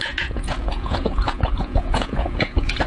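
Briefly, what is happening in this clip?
Close-miked chewing of a mouthful of dried, crushed red chili flakes: a dense, steady run of small crisp crunches and crackles.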